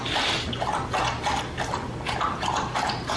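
A dog lapping water from a bowl, a quick regular run of wet laps about four to five a second.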